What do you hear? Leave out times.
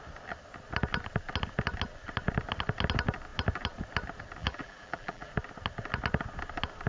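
Mountain bike rolling over a rough sandy-gravel forest track covered in dry fallen leaves.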